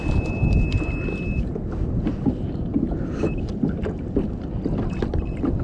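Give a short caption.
Wind buffeting the microphone and water slapping against a kayak hull at sea, with small irregular knocks.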